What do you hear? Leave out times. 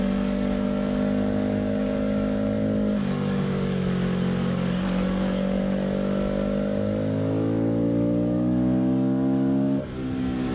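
A vehicle's engine under steady load on a race-circuit lap. Its pitch climbs slowly through long pulls and drops suddenly a few times, as at gear changes or lifts, with one brief dip and recovery in between.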